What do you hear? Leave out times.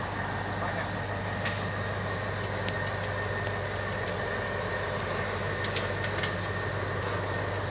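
Military tank's engine running steadily: a constant low drone with a thin steady whine above it.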